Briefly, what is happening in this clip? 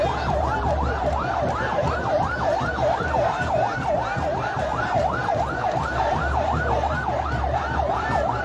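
Vehicle sirens yelping without a break, several fast rising-and-falling wails overlapping, over a low rumble.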